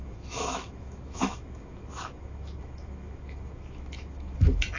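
Spicy instant noodles slurped in three short noisy draws during eating. Near the end comes a sharp knock with a few clicks, the loudest sound.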